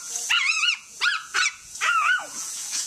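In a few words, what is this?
dog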